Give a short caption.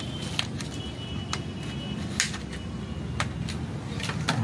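Clicks and crinkles of a rigid clear plastic blister pack for camera lens protectors being handled and opened.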